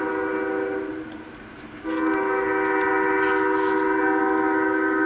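Union Pacific locomotive's Nathan K5HL five-chime air horn sounding a held chord that stops about a second in, then after a short gap a second long blast that lasts to the end. Heard through a computer's speakers from a live webcam stream.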